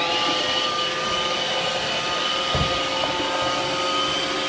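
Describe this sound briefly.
iRobot Roomba 580 robot vacuum starting a cleaning run with its newly replaced side-brush motor working again.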